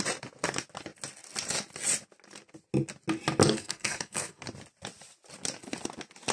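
Packaging of a Match Attax Mega Multi Pack crinkling and tearing as hands pull hard at it, in irregular rustling bursts.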